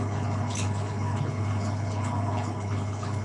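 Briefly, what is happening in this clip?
Small electric home-brewing pump running with a steady, even hum while liquid trickles through its hoses.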